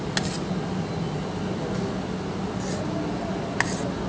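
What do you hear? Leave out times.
Metal spatula clicking and scraping against an iron sizzler plate while topping is piled onto fries: about ten sharp clicks at irregular intervals.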